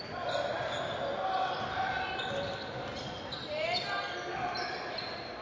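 Basketball game sound in a gym: sneakers squeaking on the hardwood court in short high squeaks, a ball bouncing, and players' voices echoing in the hall.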